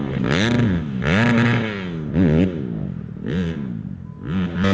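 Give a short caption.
Motocross dirt bike engines revving, their pitch climbing and dropping again and again as the bikes accelerate and shift through the gears.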